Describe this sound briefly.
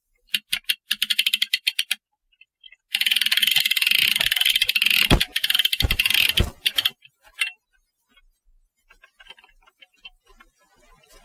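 Clock mainspring winder's ratchet clicking rapidly as its crank is turned, in two runs.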